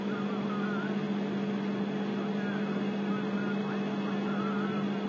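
Steady low electrical hum over a background hiss. Faint, short, wavering chirps come and go throughout.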